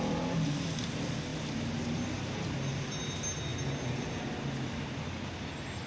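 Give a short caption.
Road traffic, with a motor vehicle's engine passing close by over a steady traffic rumble.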